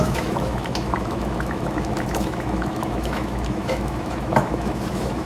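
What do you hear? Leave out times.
Pot of thick pumpkin-and-beef soup boiling, bubbling steadily with scattered small pops.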